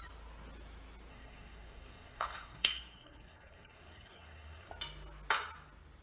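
Steel kitchenware clinking: two pairs of short, sharp clinks a couple of seconds apart, the second pair the loudest.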